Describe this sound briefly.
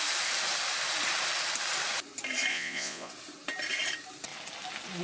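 Chicken pieces sizzling in hot oil in a steel wok, stirred with a spatula.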